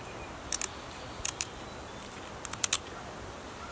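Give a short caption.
Kitchen scissors scraping scales off a whole walleye over a stainless-steel basin of water: irregular sharp clicks and scrapes.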